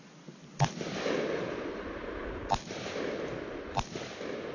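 Three rifle shots from an AR-15 with a Radical Firearms RF-15 upper in 5.56 NATO, the second about two seconds after the first and the third a little over a second later. Each shot is followed by a long rolling echo.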